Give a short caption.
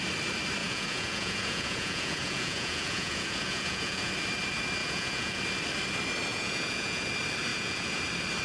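De Havilland Venom's single de Havilland Ghost turbojet running steadily on a ground run, with a constant high whine over the jet noise.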